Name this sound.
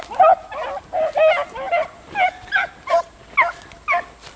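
dog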